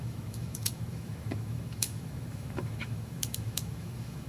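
Small sharp clicks and taps of pen parts being handled and fitted together, about ten in a few seconds, the loudest about one and two seconds in, over a faint low hum.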